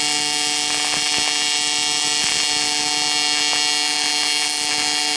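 AC TIG welding arc on cast aluminum, buzzing steadily at an even pitch while filler rod is fed in, laying a big tack weld to hold a cracked ear in place.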